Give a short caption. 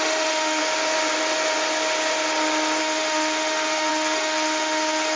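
High-speed countertop blender running full of leafy greens, with a tamper pushed through the lid. Its motor whine starts rough as the chunks break up, settles to a steady pitch.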